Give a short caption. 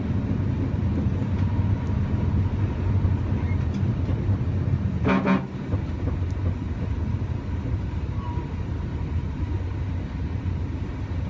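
Steady engine and road drone of a moving truck, with three short horn toots.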